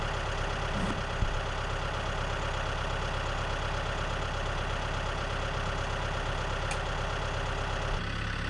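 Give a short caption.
Compact tractor engine idling steadily. Its sound shifts slightly several times.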